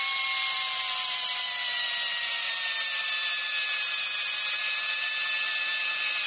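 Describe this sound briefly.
DEWALT-branded brushless cordless drill in drill mode driving a 10 cm wood screw into hard, dry longan wood. Its motor gives a steady whine that slowly drops in pitch as the screw sinks under load.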